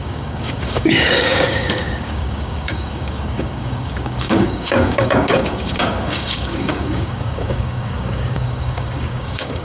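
Sharp snips of side-cutting pliers cutting plastic zip ties off misting-system tubing, several scattered clicks with a quick run of them about four and a half seconds in, and handling rustle of the tubing in between.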